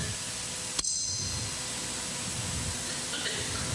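A single sharp click about a second in, followed by a brief high-pitched ring, over steady room hiss.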